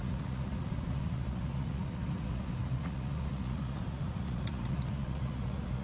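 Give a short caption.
A steady low mechanical hum of running equipment, with a few small clicks and taps as wiring and meter test leads are handled in the control compartment of a heat pump package unit.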